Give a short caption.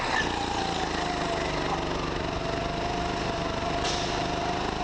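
Go-kart engine running under the driver's seat.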